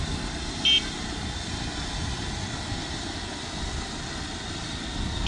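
Turbine engine and main rotor of a light single-engine helicopter, an AS350 Écureuil type, running steadily on the ground with the rotor turning. Two short high chirps are heard, one about half a second in and one near the end.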